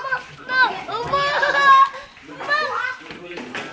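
Children's voices chattering and calling out in high pitch, loudest about two seconds in.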